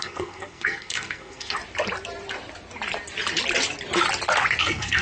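Many frogs splashing as they jump and crowd in shallow water in a concrete tank. Irregular splashes and drips come throughout, busiest about two thirds of the way in.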